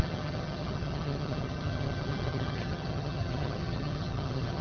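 Kubota DC-68G combine harvester's diesel engine running steadily under load with a fast, even low throb while its unloading auger runs, discharging paddy grain into a trailer.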